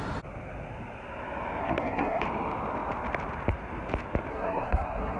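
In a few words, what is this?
wind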